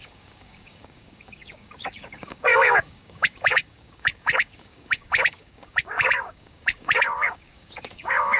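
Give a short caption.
Common quail calling.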